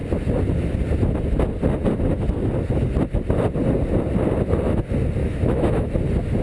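Wind rushing and buffeting over the microphone of a bike-mounted action camera while riding: a loud, steady, low rushing that flutters unevenly.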